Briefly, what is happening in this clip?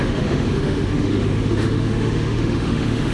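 Kawasaki Z900RS inline-four engine with a titanium full exhaust, running steadily while the motorcycle is ridden on the road.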